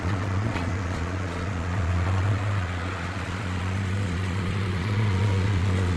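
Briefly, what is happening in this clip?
Caterpillar 345B excavator's diesel engine running steadily as the machine works and travels on its tracks.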